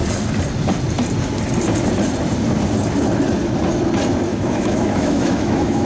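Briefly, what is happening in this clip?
Nankai Rapi:t electric train passing close by, wheels clacking over rail joints with a steady rumble.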